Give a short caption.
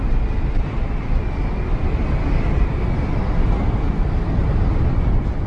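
Storm wind and heavy seas on a ship's deck: a loud, steady roar with a deep rumble, the wind buffeting the microphone.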